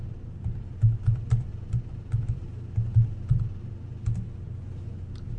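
Computer keyboard being typed on: irregular runs of keystrokes, stopping about four and a half seconds in.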